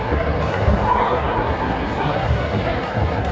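Taekwondo sparring in an echoing gym: irregular dull thuds of feet and kicks on the wooden floor and padded chest protectors, under the talk and calls of many voices around the hall.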